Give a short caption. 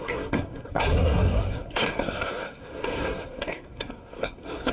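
Metal clinks and knocks as a cast David Brown tractor dual clutch pressure plate with its release fingers is shifted and turned on a steel hydraulic press bed.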